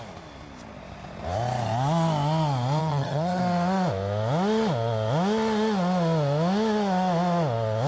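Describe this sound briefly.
Chainsaw cutting into the trunk of an apple tree for the felling notch, its engine pitch sagging under load and rising again over and over.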